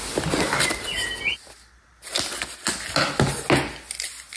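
Scissors and a small cardboard parcel handled on a wooden tabletop: scattered light knocks and clicks, the sharpest few about three to four seconds in.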